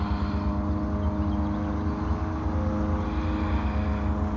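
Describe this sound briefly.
Distant diesel freight locomotives running with a steady, even drone that grows slightly louder.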